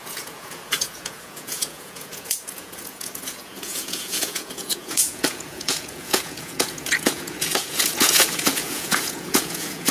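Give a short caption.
Dry sticks and leaf litter crackling and snapping as sticks are laid between hearth stones.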